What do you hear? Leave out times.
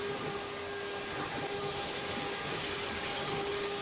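Flow abrasive waterjet cutting titanium plate.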